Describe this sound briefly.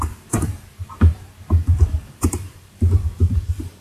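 Computer keyboard typing: irregular keystrokes with a few louder clacks.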